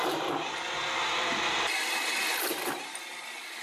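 CNC-converted mini metal lathe running, a steady mechanical whine with several held tones. Two pairs of sharp knocks come through, about a third of a second in and again a little past halfway.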